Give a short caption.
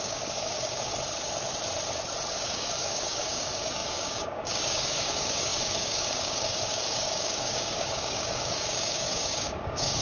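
Sandpaper held by hand against a redwood vase spinning on a wood lathe: a steady hiss of abrasive on turning wood, over the hum of the lathe's electric motor. The hiss is broken by several brief gaps.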